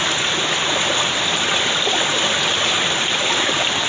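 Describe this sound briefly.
Steady sizzling of food frying in hot oil, with scattered small pops.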